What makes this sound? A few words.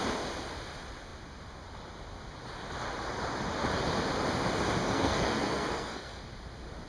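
ocean surf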